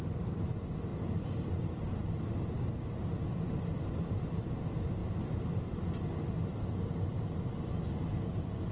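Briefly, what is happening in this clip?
Steady low rumble of a Boeing 747's engines and rushing airflow heard inside the passenger cabin during the descent to land.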